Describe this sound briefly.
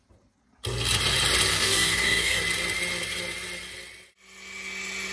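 Glass-jar countertop blender puréeing hydrated dried chiles with meat broth.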